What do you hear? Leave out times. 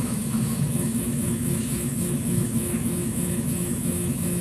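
A steady low background hum.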